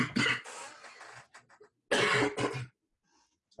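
Coughing: two sharp coughs right at the start, then another bout about two seconds in.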